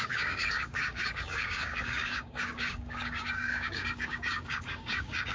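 Domestic ducks bathing in a plastic wading pool: continuous choppy quacking and chatter mixed with splashing water.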